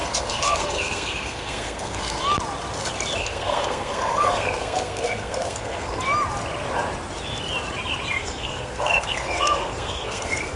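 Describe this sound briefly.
Birds calling faintly in open country.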